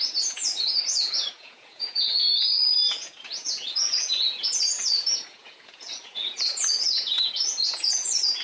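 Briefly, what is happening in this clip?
A small songbird singing.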